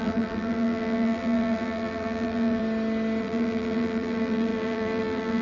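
Hydraulic power unit of a scrap copper wire baler running: the electric motor and hydraulic pump give a steady, even-pitched hum.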